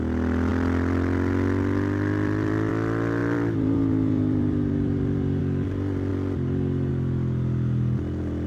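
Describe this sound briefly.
Royal Enfield Interceptor 650's parallel-twin exhaust under way. Its pitch climbs as the bike pulls through the gears and drops back at each shift, several times over, with stretches where it eases off and the pitch falls.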